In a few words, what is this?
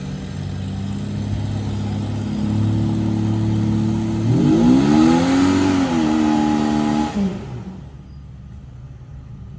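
jeep engine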